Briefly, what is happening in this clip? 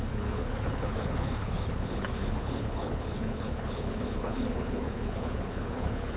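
Dense, steady buzzing of many honeybees stirred up around their hives, over a low rumble.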